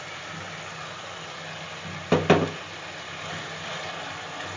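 Chicken pieces sizzling in a pan over the flame as a spatula stirs tomato ketchup and garlic sauce through them. A little past halfway, two quick knocks of the spatula against the pan.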